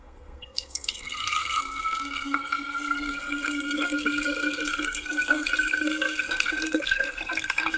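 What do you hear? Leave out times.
Liquid poured from a bowl into a glass bottle: a steady pour whose ringing tone rises in pitch as the bottle fills.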